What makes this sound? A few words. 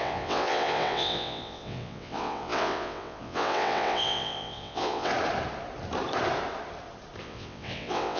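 squash ball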